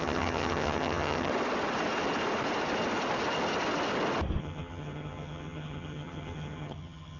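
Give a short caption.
Helicopter noise from a Navy Sea Hawk hovering low over a ship's flight deck, mixed with wind on the microphone. The sound changes abruptly several times as shots are cut together.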